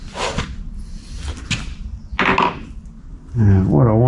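A mallet knocking on a lathe's steel cross slide while a gib strip is being fitted: a soft knock under a second in and a louder, slightly ringing knock a little past halfway. A man's voice starts just before the end.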